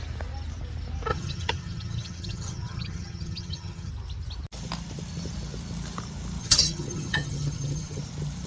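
A hen and her chicks clucking and peeping in short scattered calls as they peck at grain. About halfway through, the sound cuts to onions frying in a pan over a low steady hum, with a sharp clatter a couple of seconds later.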